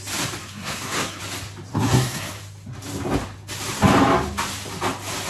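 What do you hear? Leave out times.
Rummaging in a freezer: drawers and frozen packets clattering and rustling in irregular bursts.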